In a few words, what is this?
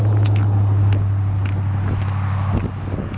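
footsteps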